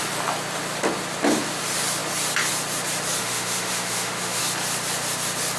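Whiteboard eraser rubbing marker off a whiteboard in repeated strokes, after three sharp knocks between about one and two and a half seconds in.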